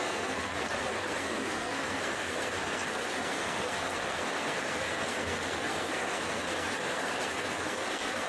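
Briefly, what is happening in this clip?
Batter-coated cauliflower pieces deep-frying in hot oil in a kadai: a steady sizzle with scattered small crackles.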